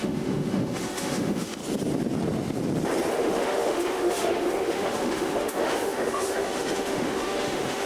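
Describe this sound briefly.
A train running along the track, heard from aboard a carriage: a steady rumble of wheels on the rails.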